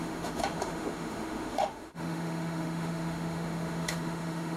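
Small clicks and knocks of circuit boards and a plastic-and-metal instrument case being handled as the boards are pushed back into the case, with one sharper click about two seconds in. A steady low hum runs underneath.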